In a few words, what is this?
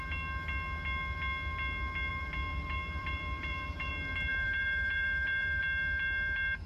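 freight train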